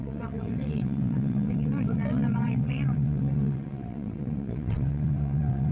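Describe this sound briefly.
Steady engine hum and road noise inside a moving vehicle.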